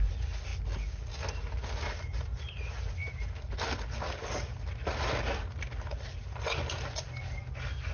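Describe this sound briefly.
Plastic mulch bag rustling and crinkling as gloved hands scoop and spread mulch, with scattered clicks.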